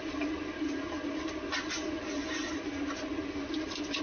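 Pages of a handmade paper junk journal being turned by hand: a few soft, short paper rustles over a faint steady room hum.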